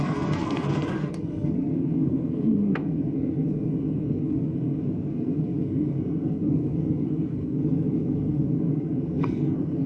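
A steady low rushing noise, even and without rhythm, fills the room. There is a short rustle in the first second and a few light clicks later on.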